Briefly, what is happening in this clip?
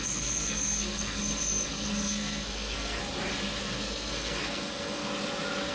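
Syil X7 CNC mill drilling a 3/8-inch hole through the stock under flood coolant.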